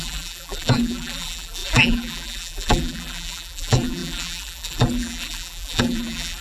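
Dragon boat crew paddling in steady rhythm: a sharp thud about once a second with each stroke, each followed by a short low ring, over a faint rush of water.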